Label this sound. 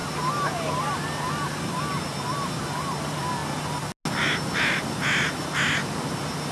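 bird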